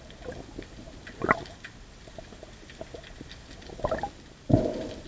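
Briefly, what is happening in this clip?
Underwater sound heard through the camera's housing: scattered faint clicks and crackles.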